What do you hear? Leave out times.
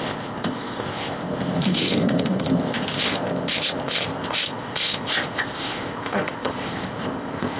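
Socket ratchet clicking in short irregular runs as the bolt of a front Sumo Spring is screwed in, over a steady low hum.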